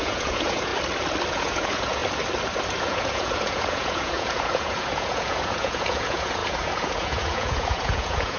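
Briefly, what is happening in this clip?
Small mountain stream pouring and splashing over mossy rocks in a steady rush of water.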